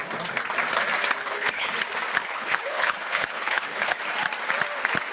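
Large audience applauding: dense, steady clapping, with a brief call or two from the crowd.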